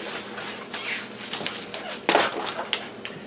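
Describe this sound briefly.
A few light knocks and clicks, with some rustling, from objects and papers being handled on a workbench.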